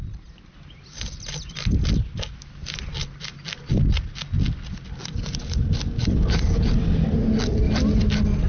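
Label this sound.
knife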